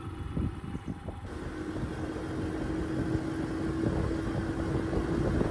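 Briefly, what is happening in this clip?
50cc moped engine running under way, with wind noise on the microphone.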